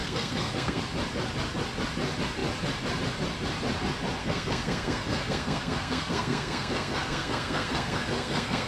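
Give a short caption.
Hunslet 0-6-0 saddle-tank steam locomotive running along the line: a steady hiss with a fast, even pulsing of exhaust beats and wheels on the rails.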